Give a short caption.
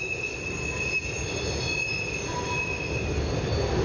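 Freight train rolling across a steel trestle bridge: a steady low rumble of steel wheels on rail, with high-pitched wheel squeals that come and go, several tones overlapping.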